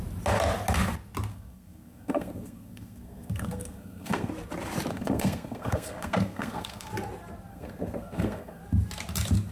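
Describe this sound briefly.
Small plastic toys and packaged toy sets being handled and lifted out of a fabric storage box.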